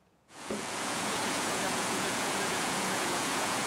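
Loud, steady rush of water pouring over a river weir, cutting in suddenly about half a second in.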